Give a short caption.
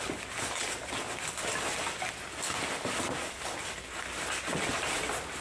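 Packing peanuts rustling and a cardboard box creaking as a hand digs through the box, with a few sharp clicks.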